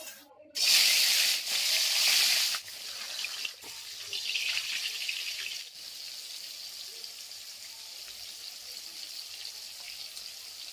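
Fish steaks going into hot oil in a steel wok: a loud burst of sizzling about half a second in, easing after a couple of seconds into the steady sizzle of frying.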